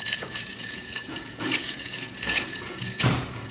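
Ice cubes clinking and rattling against the sides of a drinking glass as a straw stirs them, a run of small irregular clinks.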